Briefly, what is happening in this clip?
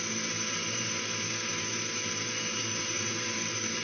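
Five-axis CNC milling machine running.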